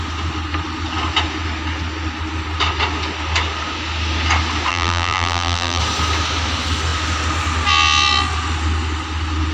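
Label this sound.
diesel locomotive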